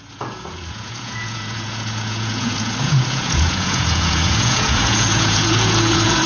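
Chicken pieces, potatoes and carrots sizzling in a stainless steel pot with soy sauce just added. The sizzle starts faint and grows steadily louder.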